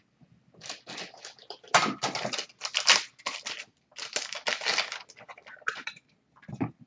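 Crinkly rustling of packaging being handled, in quick scraping bursts from about one to six seconds in, followed by a short dull thump near the end.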